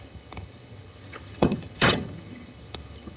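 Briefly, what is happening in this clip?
Handling noise from the opened plastic housing of a cordless soldering iron: a few scattered light clicks and taps.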